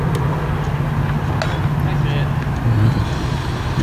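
Steady low hum of a motor vehicle, with distant voices and one sharp crack about one and a half seconds in.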